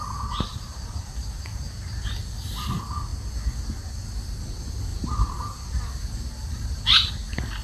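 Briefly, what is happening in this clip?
Steady high-pitched insect drone.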